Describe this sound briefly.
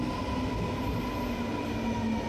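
Electric commuter train pulling into the station.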